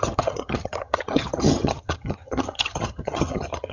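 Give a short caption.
Close-miked mouth sounds of a person eating a rice meal by hand: continual wet chewing and crunching, with many small irregular clicks.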